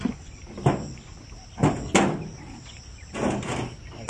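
Insects chirring steadily in the background, broken by a handful of short rustles and knocks.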